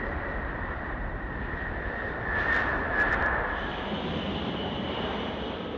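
Boeing B-52 Stratofortress's eight turbofan engines at takeoff power: steady jet noise with a high whine. It swells as the bomber passes about two and a half seconds in, with a few sharp crackles, then eases as it climbs away.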